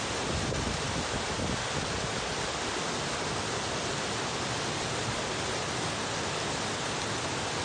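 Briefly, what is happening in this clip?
Creek rapids: white water rushing steadily over and between boulders in an even, unbroken rush.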